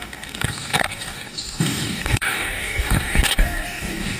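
A futsal ball thudding off feet and the hard indoor court, a few sharp hits with the loudest pair about three and a half seconds in, echoing in a large sports hall, with players' voices calling in the background.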